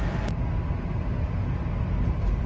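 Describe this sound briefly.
Road noise inside a moving car's cabin: a steady low rumble with tyre hiss.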